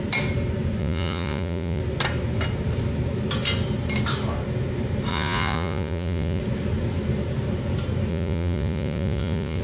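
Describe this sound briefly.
Food sizzling steadily on a steel teppanyaki griddle.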